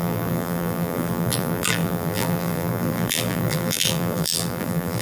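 Clear plastic blister packaging crackling and clicking as it is handled and a small part is pushed out of it: a scatter of short, sharp clicks, the loudest just under four and a half seconds in, over a low steady hum.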